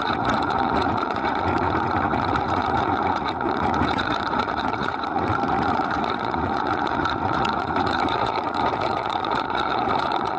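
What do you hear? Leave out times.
A vehicle's engine running steadily at an even speed while the vehicle moves, with no pauses or changes in pace.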